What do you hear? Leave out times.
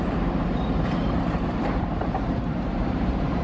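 Steady, loud motor rumble with people talking in the background.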